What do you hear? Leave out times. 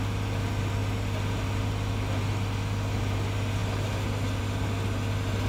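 Tractor engine running steadily under load while pulling a John Deere 327 small square baler, heard from inside the cab as a constant deep hum.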